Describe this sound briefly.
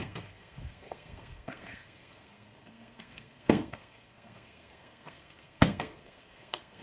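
Plastic water bottle flipped and landing on a hard floor, again and again.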